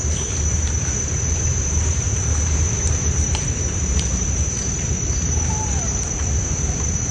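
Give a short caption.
Forest insects droning steadily as one continuous high-pitched tone, over a low rumble.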